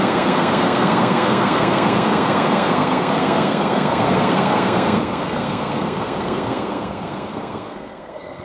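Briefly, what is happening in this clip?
Freight train passing behind PKP Cargo ET41 electric locomotives, with a steady hum and wagons rumbling on the rails.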